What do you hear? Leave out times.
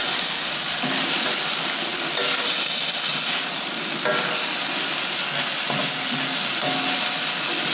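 Chicken and noodle stir-fry sizzling in a stainless steel wok as it is tossed and stirred with two utensils. The sizzle grows louder several times as the food is turned, with occasional clicks of the utensils against the metal.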